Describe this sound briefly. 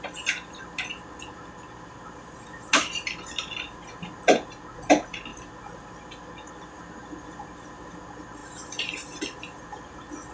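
Scattered sharp clicks and crinkles of gloved hands pulling ink-soaked waste ink pads out of an Epson L360 printer and handling them in paper, over a steady low hum.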